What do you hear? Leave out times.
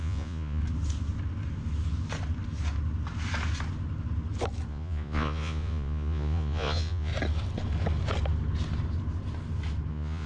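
Scraping and knocking of tools at the old toilet's sewer outlet fitting, irregular short strokes over a steady low rumble.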